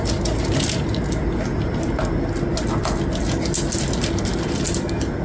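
Knife slicing into the side of a whole fish to open pockets for stuffing: faint, irregular small clicks and scrapes.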